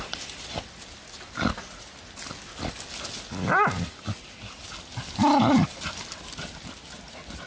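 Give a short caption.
Hunting hound yelping in short, sharp cries, about five of them spread out.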